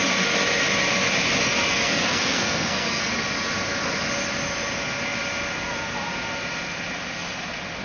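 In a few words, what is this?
tram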